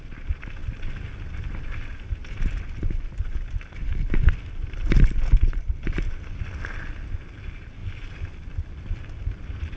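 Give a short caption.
Mountain bike riding fast down a dirt and gravel trail: tyres rolling and the frame rattling, with wind rushing past. A handful of sharp knocks stand out where the bike hits bumps.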